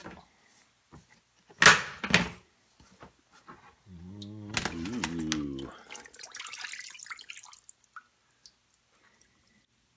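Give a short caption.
Plastic storage tote lid being unclipped and lifted off, with a series of snapping clicks and knocks.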